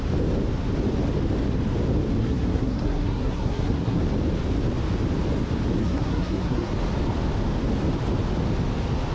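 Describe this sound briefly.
Steady rush of wind and tyre noise from a car driving along a wet road.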